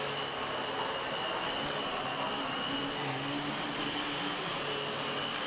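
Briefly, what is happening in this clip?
Dyson DC15 The Ball upright vacuum cleaner running steadily with a high whine as it is pushed over carpet.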